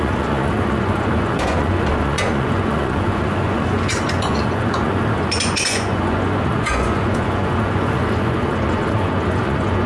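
Pot of beef tendon stew simmering steadily on a gas hob, with a few sharp clinks and knocks as the pot lid is lifted off and set down and a ladle is handled; the loudest clinks come in a quick cluster about five and a half seconds in.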